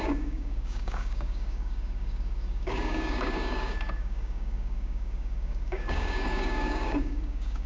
Cabrera d'Anoia, Barcelona, Spain - 2014-04-17 Calafou: Bookscanner
A DIY Bookscanner in operation at the Calafou Hacklab. The scanner was designed by Voja Antonic for the Hack The Biblio project.
Soundman OKM II Classic Studio -> Olympus LS-11
17 April 2014